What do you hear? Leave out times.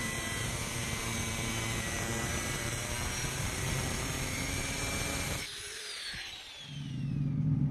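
Angle grinder with a thin cutoff disc cutting through a flat steel bar, a steady high whine.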